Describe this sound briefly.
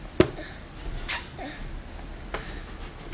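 Toddler eating a piece of meat by hand: irregular small smacks and clicks of mouth and food, a few sharper than the rest.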